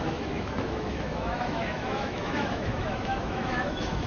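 Passers-by talking, their voices over the steady background noise of a busy pedestrian street.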